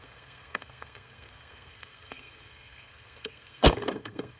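A single sharp crack as a BB gun shot hits a small Lego brick target, followed by a short clatter of the plastic bricks scattering and falling onto the cardboard box floor.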